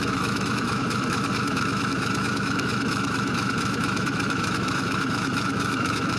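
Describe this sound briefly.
Twin-turbocharged Ford Mustang SVT Cobra's 281-cubic-inch (4.6-litre) V8 idling steadily.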